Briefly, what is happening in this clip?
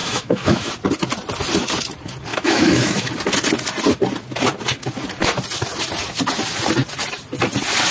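Plastic bubble wrap crinkling and rustling as it is handled and unwrapped.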